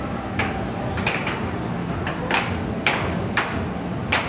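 Puck and mallets on a Dynamo Fire Storm air hockey table during a fast rally: about eight sharp clacks at irregular intervals as the puck is struck and bounces off the rails.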